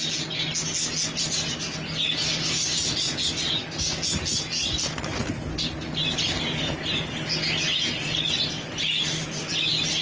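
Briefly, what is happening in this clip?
A flock of caged budgerigars chattering with constant rapid chirps and warbles, wings flapping as birds flutter about the cage. A steady low hum runs underneath.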